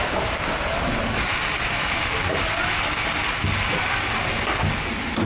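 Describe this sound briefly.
Pieces of fish and herbs sizzling steadily as they stir-fry in a frying pan, the pan covered with a metal lid for part of the time. Scattered light clicks of metal utensil and lid on the pan.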